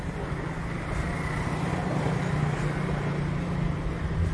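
Street traffic: a motor vehicle's engine running with a steady low hum over road noise, growing a little louder about a second in.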